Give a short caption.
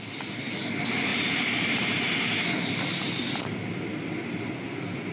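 Automatic car wash heard from inside the car: hanging cloth strips dragging and slapping across the windshield over a steady machinery rumble and spray.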